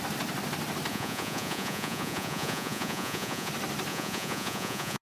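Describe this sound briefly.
Antique steam fire engine running its pump steadily, mixed with water gushing from the discharge hose and splashing into a tank.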